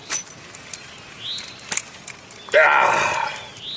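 A man's loud, breathy exclamation about three seconds in, lasting about a second and fading out, as he sets the hook on a fish. Earlier there are a few faint clicks and a bird's short rising-and-falling chirp.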